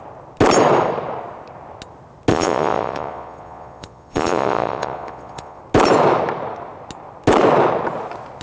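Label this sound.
pistol gunshot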